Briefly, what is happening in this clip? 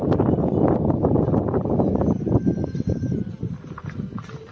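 Wind buffeting the microphone through an open car window, mixed with road and tyre noise from a car driving on a hill road, with scattered small knocks.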